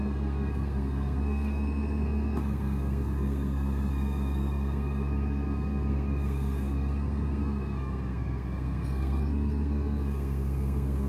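The diesel engine of an XCMG GR1803BR motor grader running hard under load as the stuck machine works to free itself from mud: a steady low drone with a high whine over it.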